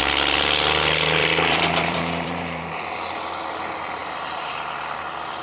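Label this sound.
truck engine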